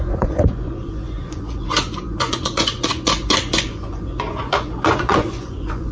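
A sharp knock less than half a second in, then quick runs of light clicks as a utensil beats an egg in a plastic cup, knocking against its sides.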